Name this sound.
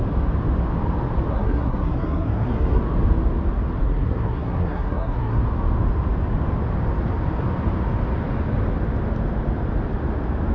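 traffic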